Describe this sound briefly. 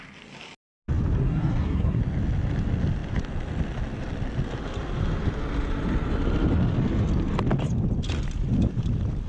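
Bicycle being ridden over dirt, paving and wooden ramps, heard from a camera on the handlebars: wind buffets the microphone and the bike rattles and knocks over the bumps.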